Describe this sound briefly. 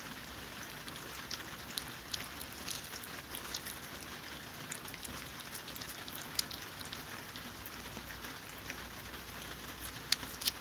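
Cats licking INABA Churu purée treats from squeezed tubes.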